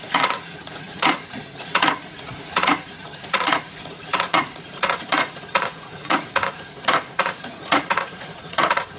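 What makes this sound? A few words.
toy steam engine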